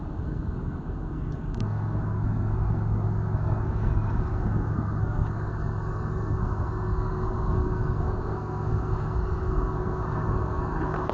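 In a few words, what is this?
boat engine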